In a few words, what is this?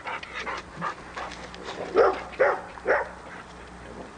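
dog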